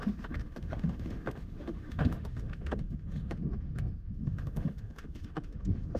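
Irregular knocks and taps on a small fishing boat, several a second, over a steady low rumble of wind and water.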